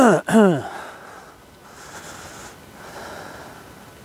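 A man coughing twice in quick succession in the first second, each cough trailing off with a falling voiced tone.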